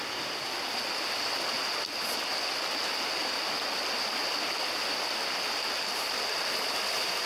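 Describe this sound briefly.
Shallow river rushing steadily over rocks in a riffle.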